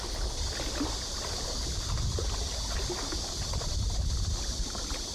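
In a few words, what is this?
wading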